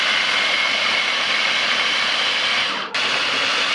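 Small electric mini food chopper running as it purées banana, a steady motor whir with a faint whine. It cuts out for a split second about three seconds in, then runs again.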